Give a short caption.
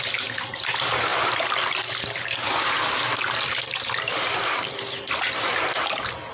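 Hands crumbling and squeezing gritty wet cement in a bucket of water.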